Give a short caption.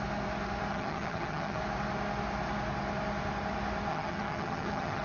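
Horizontal directional drilling rig running steadily: a continuous engine drone with steady hum tones over it.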